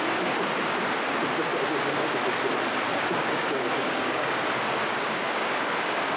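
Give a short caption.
Steady rushing noise of water at the floor of a limestone abyss, with faint voices murmuring underneath.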